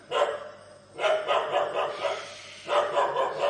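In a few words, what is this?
dog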